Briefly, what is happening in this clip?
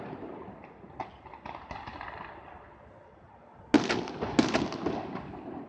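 Aerial fireworks bursting.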